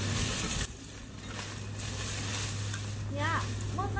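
Hoes scraping and chopping through dry crop stalks and stubble, a crackling rustle in repeated strokes. Near the end a voice-like call cuts in.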